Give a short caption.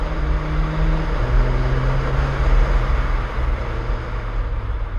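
Onboard sound of a 1989 Suzuki GSX-R 1100's inline-four engine pulling hard through the gears. The revs climb and drop back at each upshift several times, with a steady stretch in between, under a loud low rumble of wind over the camera.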